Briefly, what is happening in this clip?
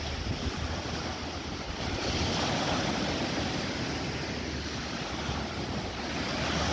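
Lake Ontario waves about two feet high breaking and washing up a sandy shore.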